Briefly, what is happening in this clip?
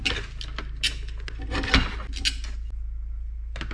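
Scattered light metallic clicks and clinks from small metal parts and wires being handled and pulled off an RV power jack's motor assembly, over a steady low hum.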